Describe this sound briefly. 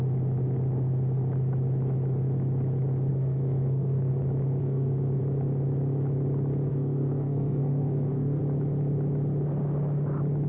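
Honda CBR500R's parallel-twin engine running at a steady cruising speed, a constant droning note under wind and wet-road noise.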